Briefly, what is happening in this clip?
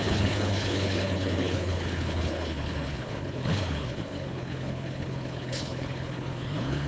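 2021 Honda CBR650R's inline-four engine running under way at a steady pitch, which falls and climbs again a few times as the bike eases off and accelerates. Wind noise on the microphone runs through it.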